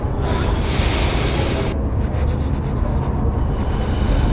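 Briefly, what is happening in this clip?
Scratching of writing on paper, in stretches of fine, quick strokes, over a steady low room rumble: library study ambience.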